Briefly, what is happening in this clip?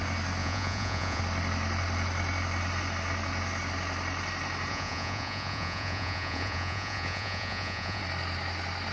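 Engine of a 1960s loader-backhoe tractor running steadily with a low hum, slowly fading as the machine drives away.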